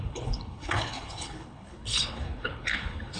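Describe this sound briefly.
Irregular metallic clicks and clinks of a hand wrench and parts knocking against the frame and engine of a Harley-Davidson Dyna, worked in the cramped space around its oil filter.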